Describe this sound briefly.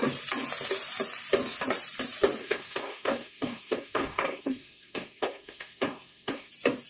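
Chopped shallots and curry leaves sizzling in hot oil in a stainless-steel kadai while being sautéed.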